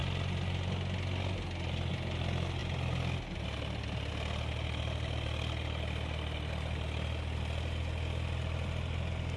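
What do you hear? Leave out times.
Solis 5015 tractor's three-cylinder diesel engine pulling a fully loaded soil trolley up a climb: a steady, loud low drone.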